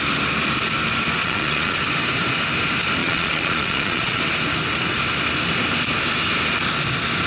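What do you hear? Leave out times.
Motorcycle engine running steadily.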